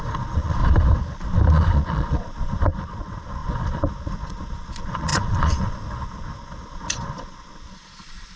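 Wind rumbling on an action camera's microphone in uneven gusts that die down near the end, with about five sharp clicks, the loudest about two and a half seconds in.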